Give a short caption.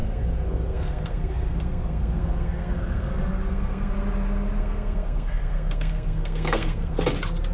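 Volkswagen Mk5 GTI's 2.0-litre turbocharged four-cylinder engine running at low revs as the car creeps along, heard from inside the cabin.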